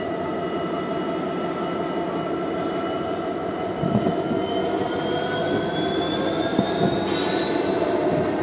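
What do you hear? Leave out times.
Class 66 diesel-electric freight locomotive and its wagons slowing to a stop.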